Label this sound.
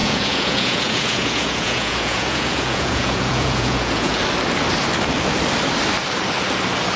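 diesel locomotive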